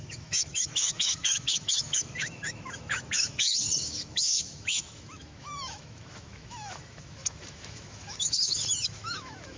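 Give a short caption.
Newborn baby macaque screaming in distress.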